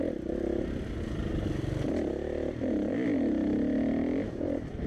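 On-board sound of a KTM 350 EXC-F's single-cylinder four-stroke engine, heard from the rider's helmet. Its revs rise and fall again and again under throttle on a dirt trail.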